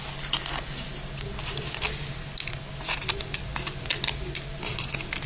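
Hands handling card stock: faint paper rustles and small scattered clicks and crinkles as a layered panel backed with foam adhesive dots is handled and pressed onto a card, over a low steady hum.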